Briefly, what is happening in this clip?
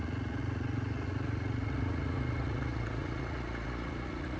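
Kymco MXU 300 ATV's single-cylinder four-stroke engine running steadily.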